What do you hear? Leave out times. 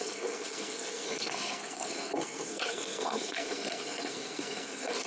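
Kitchen tap running steadily into a stainless steel sink as dishes are washed.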